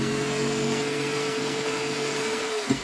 Sound effects > Objects / House appliances
TOOLPowr-Samsung Galaxy Smartphone, CU Skill Saw, Start, Run, Stop Nicholas Judy TDC
A skill saw starting, running and stopping.
Phone-recording, run, skill-saw, start, stop